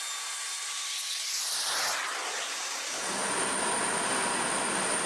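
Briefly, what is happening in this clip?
Steady machinery rush with a faint high whine from a parked C-5 Galaxy and its ramp equipment.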